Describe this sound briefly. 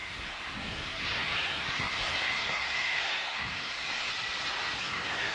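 Airbus A320neo's Pratt & Whitney PW1100G geared turbofans running at approach power as the airliner flies past low and close.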